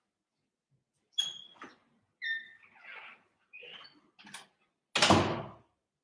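Several short squeaks and clicks, some with a ringing pitch, then a louder noisy burst of under a second near the end. These are sounds of unseen movement about the room, such as a door.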